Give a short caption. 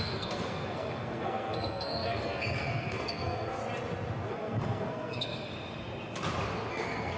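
Badminton play in a sports hall.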